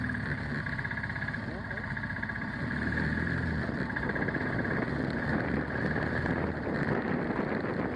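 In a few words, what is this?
motorcycle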